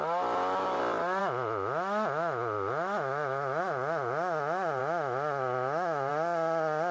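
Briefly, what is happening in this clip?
Chainsaw cutting into the base of a large standing conifer.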